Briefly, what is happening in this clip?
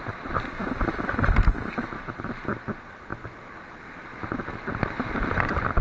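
Muffled rush and splashing of whitewater rapids heard through a waterproof camera housing, with irregular knocks and slaps of water hitting the housing and the kayak.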